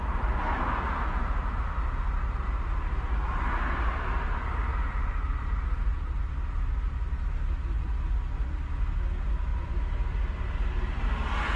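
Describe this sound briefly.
Car engine running low and steady as the car slows to a stop in queued traffic and idles. Other vehicles pass by several times, each rising and fading.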